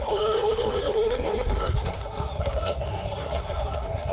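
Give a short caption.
Electric motor and gear whine of an RC rock crawler creeping over tree roots.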